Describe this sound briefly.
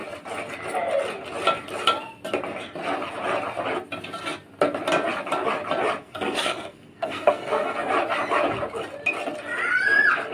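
Metal spoon scraping and clinking against the inside of a metal cooking pot while a wet onion-and-spice masala paste is stirred, with rapid irregular scrapes and taps.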